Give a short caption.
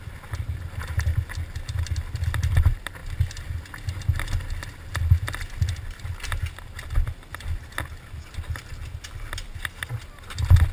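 Giant Faith 2 downhill mountain bike rattling and knocking as it runs over a rocky dirt trail, with wind rumbling on the helmet camera's microphone throughout.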